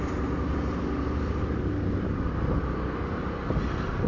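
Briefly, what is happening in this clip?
Motor vehicle running steadily while moving along a city street, heard from on board as a low engine hum.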